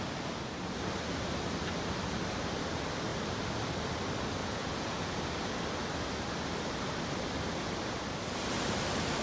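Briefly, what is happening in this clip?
Large waterfalls of Iguazú Falls, a steady rushing of heavy falling water.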